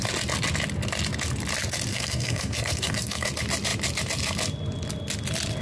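Plastic sachet of jaljeera powder being shaken and tapped over a bowl of water: a rapid crackly ticking that stops about four and a half seconds in.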